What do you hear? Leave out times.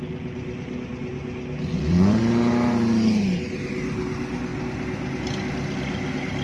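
Off-road jeep engines running steadily.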